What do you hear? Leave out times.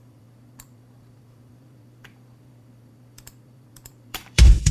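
Scattered computer mouse and keyboard clicks, single and in quick pairs, over a steady low hum.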